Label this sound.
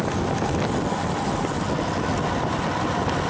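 wind noise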